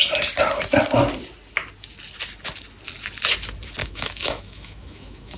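Paper-foil wipe sachets and thin plastic gloves crinkling and crackling as they are handled, in a scatter of short sharp crackles and taps, busiest between about one and a half and four and a half seconds in.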